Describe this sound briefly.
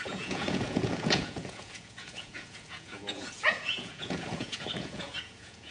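Staffordshire bull terriers making excited dog noises while playing.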